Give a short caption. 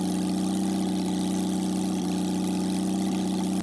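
Jaguar XK straight-six engine idling steadily.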